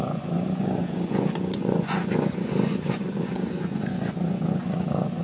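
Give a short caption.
Young tabby cat purring steadily, a low pulsing rumble close to the microphone.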